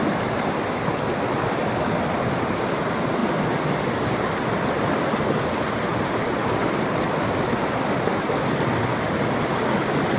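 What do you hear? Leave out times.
A fast mountain creek rushing over rocks in whitewater, heard close up as a steady, even roar of water.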